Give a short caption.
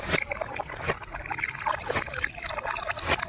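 Water from a garden hose pouring into a plastic basin partly full of water, splashing unevenly as a small hand plays in the stream.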